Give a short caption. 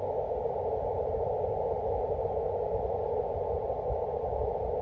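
Morse code (CW) sent by hand on an amateur radio transceiver, heard as a steady keyed sidetone of about 650 Hz in dots and dashes, with band hiss through the narrow CW filter breaking in during pauses between words.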